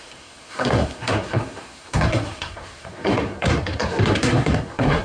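Plastic storage tote knocking and scraping against a plastic shelf as it is handled and lifted off, a series of irregular knocks and bumps starting about half a second in.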